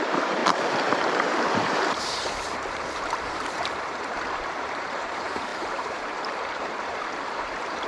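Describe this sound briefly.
Steady rush of a shallow creek running over cobbles.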